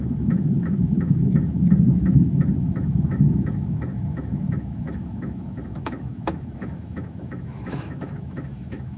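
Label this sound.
thunder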